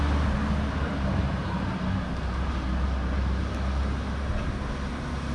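A van driving away up a street, heard as a steady low rumble with road hiss that fades slightly over the first couple of seconds.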